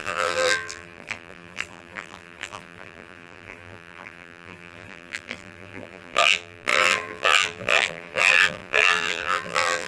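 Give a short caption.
Metal spoon scraping and clinking against the inside of a metal pot, scooping up the last of the noodles.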